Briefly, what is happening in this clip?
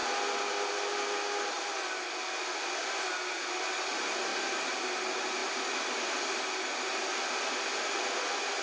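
Vitamix E310 high-power blender switched on and blending whole fruit, avocado and greens into a smoothie.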